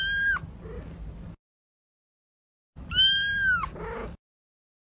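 Young kitten meowing twice, two high-pitched cries about three seconds apart, each followed by a fainter short sound.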